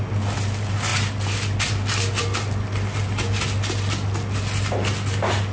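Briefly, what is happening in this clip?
Plastic cling film crinkling and rustling in short, irregular crackles as it is stretched over a glass bowl and pressed down by hand, over a steady low hum.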